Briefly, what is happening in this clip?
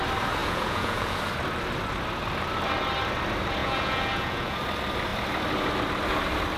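A line of heavy diesel lorry tractor units driving slowly past one after another, their engines rumbling steadily, with horns sounding now and then.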